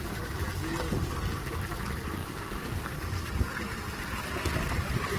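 Water sloshing and splashing as a crowd of brown pelicans jostles on the surface, over a steady low rumble, with a brief knock about three and a half seconds in.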